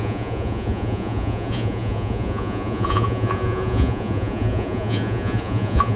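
Sparse light metallic clicks and taps of a hex driver and small engine parts being handled while a model nitro engine is put back together, over a steady low hum.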